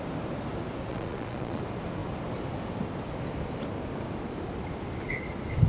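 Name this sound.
river rapids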